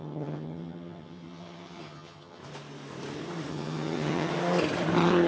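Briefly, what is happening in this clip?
Toyota Celica GT-Four ST185 Group A rally car's turbocharged four-cylinder engine at full throttle, revs climbing and falling back in steps as it changes gear, with short sharp cracks in between.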